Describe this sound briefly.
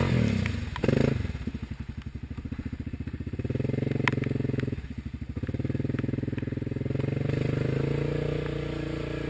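Yamaha Grizzly ATV engine under load while wading through deep muddy water.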